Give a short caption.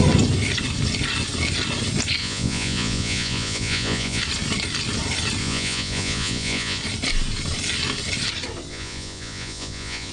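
Coriander seeds, black peppercorns and other whole spices dry-roasting in an iron wok, a steady rustling hiss as a wooden spatula stirs them.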